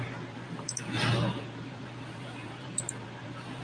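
Two quiet computer mouse clicks, about two seconds apart, each a quick double tick of the button going down and coming up, against near silence.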